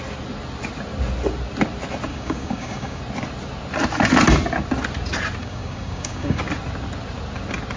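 Plastic feed-supplement tubs and lids being handled: scattered light clicks and knocks, with a louder clatter about four seconds in.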